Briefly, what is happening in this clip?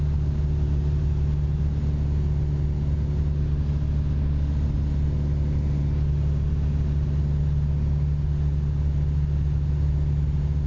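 Light aircraft's engine and propeller droning at a steady, unchanging pitch in flight, heard from inside the cockpit.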